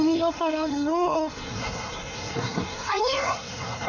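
A high-pitched voice calling out for about a second, then a second, shorter call with rising pitch near the end, over faint background noise.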